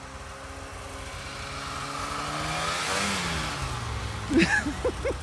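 A snowmobile engine running as the sled drives up through deep powder and passes close by. The engine pitch climbs and grows louder, peaking about three seconds in, then drops away as it goes past. A few brief, louder sounds follow near the end.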